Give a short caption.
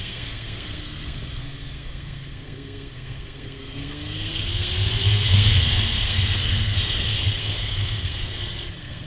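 Honda CBF600 motorcycle's inline-four engine running under way, with steady wind rush over the helmet-mounted camera.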